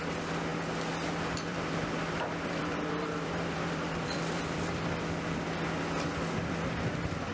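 Steady low engine drone of a fire engine's pump running, under a constant rushing hiss from the barn fire and the hose spray. It cuts off for a moment near the end.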